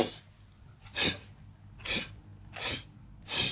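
A man's short, sharp nasal breaths, five in a row, about one a second, over a faint steady low hum.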